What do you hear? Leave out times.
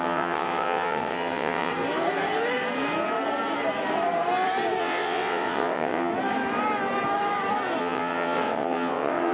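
Several motorcycle-engined carcross buggies racing on a dirt track, their engines revving up and down over one another as they accelerate and lift through the corners.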